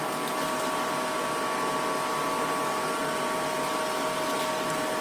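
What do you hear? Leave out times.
Steady hiss of a lit gas stove burner under a pot of soup, with a faint steady hum of a few tones running under it.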